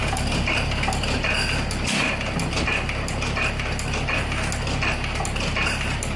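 12 hp Hercules hit-and-miss stationary engine running, firing with a louder bang about two seconds in and again near the end, and coasting between with a steady metallic clicking and clatter from its valve gear.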